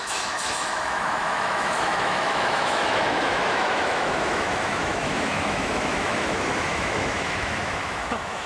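Class 73 electro-diesel locomotive 73109 and the Class 442 electric unit it is hauling passing at speed: a steady rush of wheels on rails that swells as the locomotive goes by and eases near the end as the train recedes.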